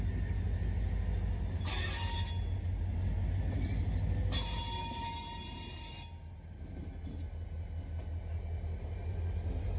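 An approaching diesel locomotive rumbling steadily. Two high-pitched squeals cut in over it, a short one about one and a half seconds in and a longer one about four and a half seconds in.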